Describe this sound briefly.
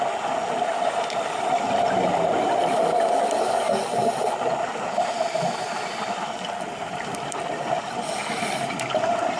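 Scuba diver breathing through a regulator underwater.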